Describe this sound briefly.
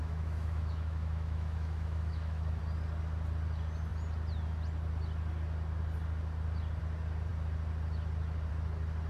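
A steady low hum, with small birds chirping now and then and a few faint clicks.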